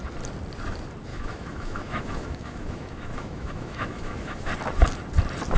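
A runner panting hard, about two to three breaths a second, with footfalls on grass; the low thuds of the steps grow stronger in the last second or so.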